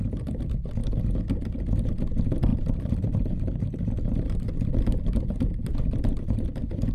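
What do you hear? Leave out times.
Steady typing on an Ergodox split keyboard with an acrylic case and lubed MX Zilent silent switches (MX Silent Red stems in Zealios housings, 63.5 g springs).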